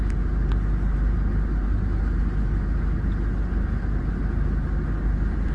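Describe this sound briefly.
Steady low rumble of outdoor background noise, even in level throughout, with no distinct passing or horn.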